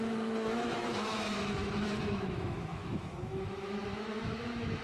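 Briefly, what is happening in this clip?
Renault Clio R3 rally car's four-cylinder engine at high revs, approaching from far off and passing close by.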